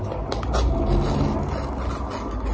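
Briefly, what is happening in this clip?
Paper pull-tab seals being peeled off a cardboard iPhone 15 Pro box by hand: soft tearing and rubbing of paper and card, broken by a few small clicks.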